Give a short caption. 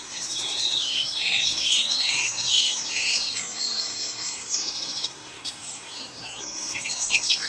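Several small songbirds chirping and singing in overlapping high, twittering phrases.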